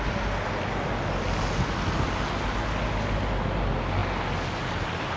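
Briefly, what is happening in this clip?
Wind: a steady, even hiss with some low rumble of wind on the microphone.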